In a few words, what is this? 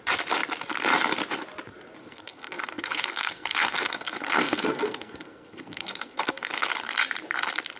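card pack wrapper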